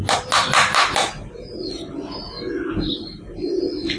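Five quick, sharp plastic clicks in about a second from a toy hand grenade being handled, followed by doves cooing softly in the background.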